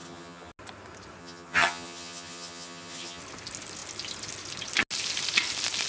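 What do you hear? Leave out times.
Lemongrass, red chilies and leaves frying in oil in a large wok: a steady sizzle that jumps louder several times.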